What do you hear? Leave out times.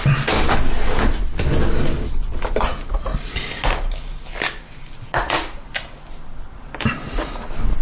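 Small hobby tools and parts being picked up and set down on a workbench.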